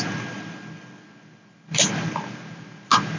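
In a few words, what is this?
computer mouse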